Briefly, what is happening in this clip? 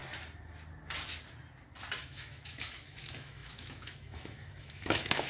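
Handling and movement noises in a small room: cloth rustling, a plastic basin being picked up, scattered light knocks and footsteps, over a low steady hum.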